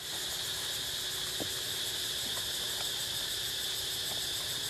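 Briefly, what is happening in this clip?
Steady shrill chorus of insects, an unbroken high drone that does not change.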